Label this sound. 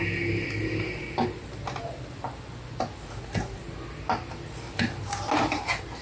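soldering work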